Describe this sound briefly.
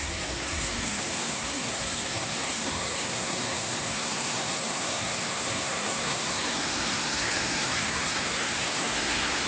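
Creek water rushing and splashing steadily over a small waterfall.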